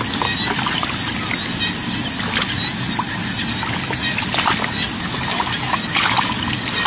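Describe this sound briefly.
Muddy ditch water splashing and sloshing in short, irregular splashes as hands grope through it for fish, over a steady low background noise.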